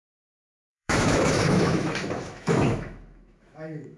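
Sledgehammer striking an interior brick wall during demolition: a loud crash about a second in with breaking masonry and falling debris, then a second sharp blow about a second and a half later.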